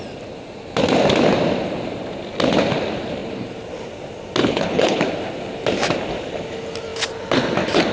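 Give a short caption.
Aerial fireworks display.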